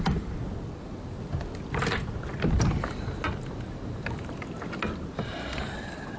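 Knocks and thumps of a lingcod being handled and laid onto a measuring board on a kayak: about half a dozen sharp hits, with a short scrape near the end, over a steady low rumble.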